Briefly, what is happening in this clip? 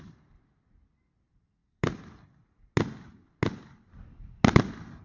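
Aerial firework shells bursting in a long, irregular string of sharp bangs, each trailing off in a rumbling echo. Some come in quick pairs or triplets, with a couple of brief lulls.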